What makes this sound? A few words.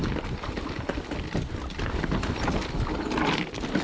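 mountain bike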